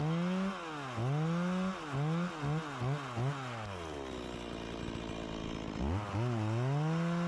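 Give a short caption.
Two-stroke chainsaw revved in a quick series of short bursts.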